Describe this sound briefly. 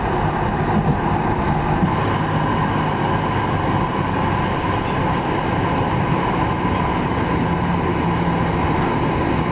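Manchester Metrolink tram running along the line, heard from inside: a steady running noise of wheels on rails with a faint low hum.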